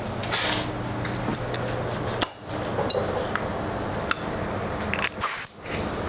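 Steady noise from a shop fan and air conditioner, with a few sharp clinks of metal tools being handled and two short hisses.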